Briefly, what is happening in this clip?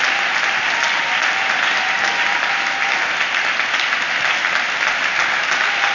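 A theatre audience applauding after a ballet pas de deux, with a few voices calling out over the clapping. The applause holds steady.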